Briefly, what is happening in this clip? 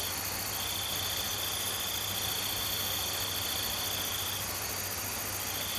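Night insect chorus of crickets or katydids.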